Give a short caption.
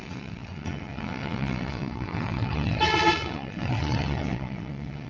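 Road traffic rumbling past with engine noise.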